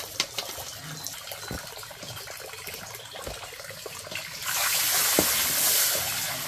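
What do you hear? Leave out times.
Water splashing and pouring while pots and a plastic basin are washed.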